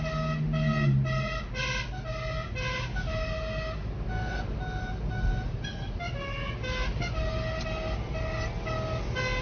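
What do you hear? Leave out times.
Multi-trumpet 'basuri' telolet horn, a set of twelve trumpets, playing a tune of quick stepped notes, the notes later held longer and overlapping into chords, heard from inside the moving car over steady road and engine rumble.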